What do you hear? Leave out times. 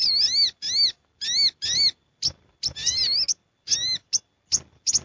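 Sunbirds (sogok ontong) calling busily together, a rapid run of short, high, sweeping chirps from several birds at once.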